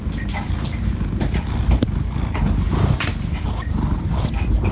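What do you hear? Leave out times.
Ginger tabby cat purring steadily close to the microphone, a continuous low rumble, with light rustling and clicks of the phone being moved near it.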